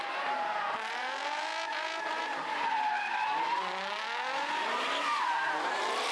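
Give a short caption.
Cars drifting: tires squealing without a break, the squeal wavering in pitch, over engines revving up and down.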